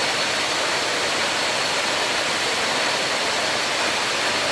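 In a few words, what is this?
factory machinery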